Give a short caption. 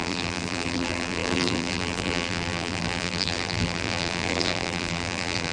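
Steady rumble of a distant subway train and street traffic around an elevated subway station.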